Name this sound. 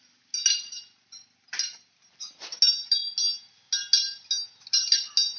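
elephant bells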